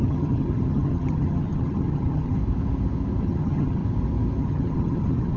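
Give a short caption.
Steady cabin noise of a Boeing 737 MAX 8 on approach: a low rumble and rush from its CFM LEAP-1B engines and the airflow, with a constant hum of engine tones.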